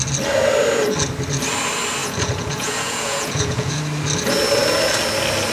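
Prusa i3 MK3S 3D printer's stepper motors whining as the print head and bed move at the start of a print. It comes in several separate moves, each with its own pitch, and cuts off suddenly near the end.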